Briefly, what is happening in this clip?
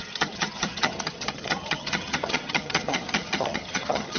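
Rapid, uneven clicking and tapping of several people's footsteps on a hard floor, over a low hum and faint background murmur.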